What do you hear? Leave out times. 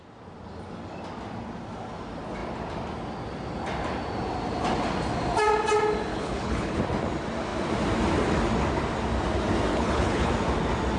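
Stainless-steel New York City subway train pulling into an underground station.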